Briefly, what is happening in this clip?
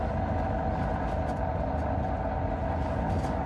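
Volvo B9TL bus's 9.36-litre Volvo D9B six-cylinder diesel engine running at a steady, unchanging speed: an even drone with a steady higher tone above it.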